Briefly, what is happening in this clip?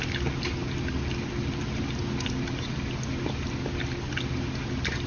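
A cat chewing raw rabbit meat.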